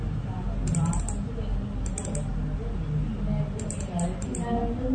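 Computer keyboard keys tapped in three short quick runs, about one, two and four seconds in, over a faint low room hum.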